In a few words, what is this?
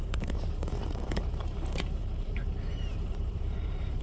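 car interior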